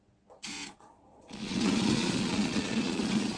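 Model electric locomotive's motor and wheels running on metal track: a steady whirring rumble that starts about one and a half seconds in as the freshly cleaned and reassembled locomotive sets off on a test run.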